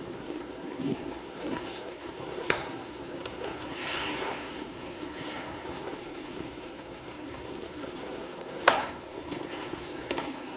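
Thick chicken shashlik gravy simmering and bubbling in a non-stick frying pan, stirred with a plastic spatula. Three sharp taps of the spatula against the pan: about two and a half seconds in, and twice near the end.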